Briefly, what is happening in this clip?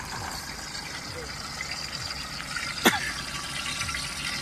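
An SUV driving past close by.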